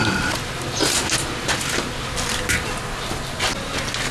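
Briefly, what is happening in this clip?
Cookware being handled: a scattered series of sharp knocks and clinks, about six in all.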